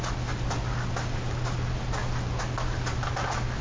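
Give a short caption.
Plastic clicking and rattling of a Gigaminx puzzle being turned, mixed with soft catches of a juggling ball in the hand, irregular and continuous, with two sharper clicks. A steady low hum runs underneath.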